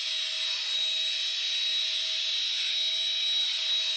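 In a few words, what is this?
vacuum cleaner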